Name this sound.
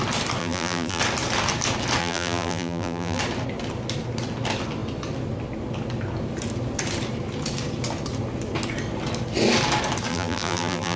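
plastic bag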